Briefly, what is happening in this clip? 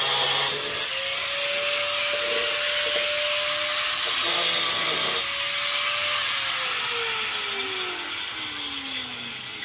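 Handheld angle grinder running at full speed cutting tile.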